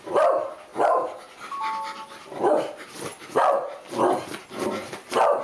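Small dog barking repeatedly: about eight sharp barks, each under a second apart.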